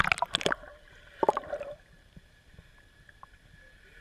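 Water splashing and gurgling against an action camera at the surface, in two bursts in the first two seconds, then a low steady hiss once the camera is under the water.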